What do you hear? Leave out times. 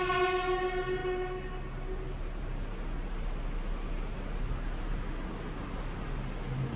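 City street traffic: a steady rumble of passing vehicle engines.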